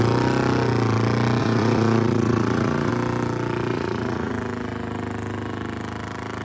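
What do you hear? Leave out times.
1938 Scott Flying Squirrel's 596cc parallel-twin two-stroke engine running steadily, just started.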